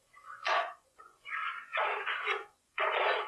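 A sharp click, then a run of scratchy strokes: a line being marked along the edge of a clear plastic template on the steel base of a cut-off saw stand, with the plastic sliding and tapping on the metal.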